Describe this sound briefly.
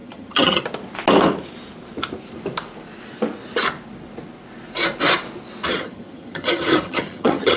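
Irregular knocks, clatters and short scrapes of wooden parts being handled and re-clamped in a benchtop vise: a wooden block and the brace's round wooden head being set between the vise jaws.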